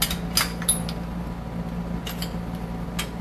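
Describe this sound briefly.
Small steel parts of a Colt 1911 pistol clicking and clinking under the hands as it is field stripped: recoil spring, guide rod and slide coming off the frame.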